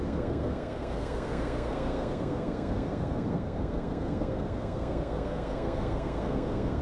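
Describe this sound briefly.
Indian FTR 1200's V-twin engine running at a steady cruise with no change in revs, mixed with wind rushing over the camera microphone.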